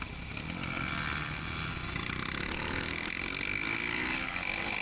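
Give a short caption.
KTM 450 SMR's single-cylinder four-stroke engine, heard onboard, its revs repeatedly climbing and dropping as the bike is accelerated out of corners and backed off into the next.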